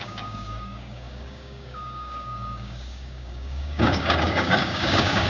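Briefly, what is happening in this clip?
Caterpillar 950 GC wheel loader's diesel engine running, with its reversing alarm beeping.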